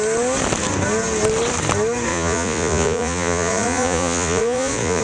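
Lynx RS snowcross sled's two-stroke engine at race pace, revving up and down again and again as the throttle is worked, with a steady high hiss over it.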